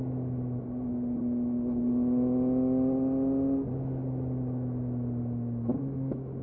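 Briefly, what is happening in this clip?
Yamaha MT-09's inline three-cylinder engine through a LeoVince LV Race exhaust, under way on the road.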